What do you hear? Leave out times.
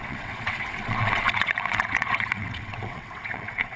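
Water rushing and splashing along the hull of a 29er skiff sailing fast, with wind buffeting the microphone.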